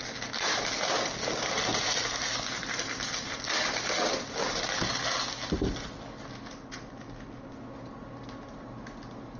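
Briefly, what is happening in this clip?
Trading-card pack wrappers crinkling and crackling as the packs are handled and opened, with sharp snaps among the crinkles.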